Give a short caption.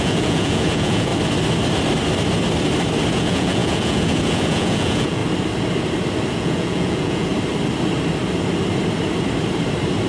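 Steady in-flight jet aircraft noise, a dense rush of engine and airstream, stepping up or down in level at a few cuts.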